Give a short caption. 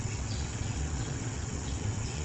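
Steady outdoor background noise, a low rumble with hiss.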